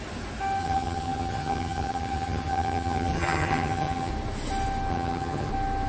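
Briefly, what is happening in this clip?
Scania R truck's diesel engine idling, heard from inside the cab.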